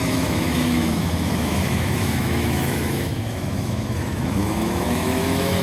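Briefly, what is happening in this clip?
Pack of stripped-down street cars racing on a dirt oval, several engines revving up and falling off as they pass through the turns, loud and continuous.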